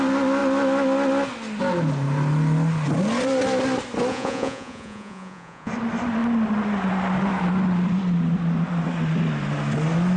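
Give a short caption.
Honda Civic engines revving and accelerating hard in a series of separate pull-aways. The engine note climbs steeply and drops back several times as the cars change gear.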